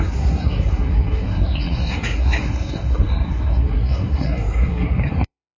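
Frogs and birds calling, with a quick series of calls near the end, over a steady low rumble. The sound cuts off suddenly shortly before the end.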